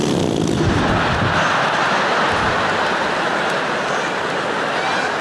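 A sudden loud, noisy burst, then a large arena audience laughing, the laughter slowly dying away over several seconds.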